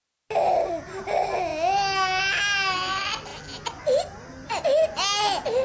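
A toddler crying, starting about half a second in after silence: long wavering wails, then shorter broken sobs.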